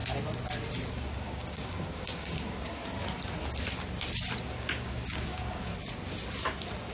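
Paper and plastic rustling and crinkling as sheets of red paper are folded by hand and plastic-sleeved papers are handled: irregular crisp crackles over a steady low hum.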